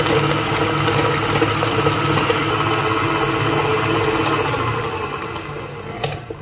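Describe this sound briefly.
Electric stand mixer running steadily, its flat beater creaming butter and powdered sugar in a steel bowl to a light, fluffy cream.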